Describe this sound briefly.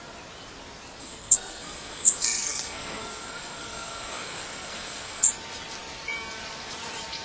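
Birds chirping over a steady outdoor hiss.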